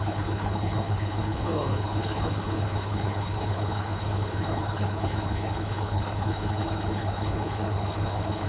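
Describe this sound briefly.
Bendix front-loading washing machine in its final spin at up to 1000 rpm, its drum spinning an unbalanced load.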